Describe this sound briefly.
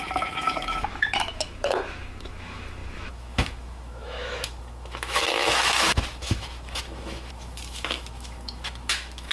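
Kitchen handling sounds on a countertop: sharp clicks and taps as a steak in a foam tray is unwrapped and seasoned.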